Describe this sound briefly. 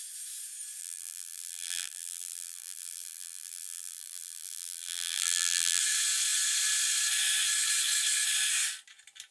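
Angle grinder running with its disc held against a small steel part spinning in a drill press chuck, grinding it down: a steady whine over a high grinding hiss.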